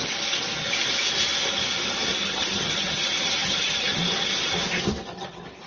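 Kitchen tap running into a sink for about five seconds, then shut off.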